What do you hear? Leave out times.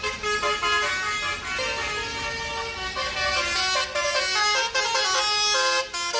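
Bus's roof-mounted basuri telolet horn set, a cluster of air-horn trumpets, playing a fast stepped tune.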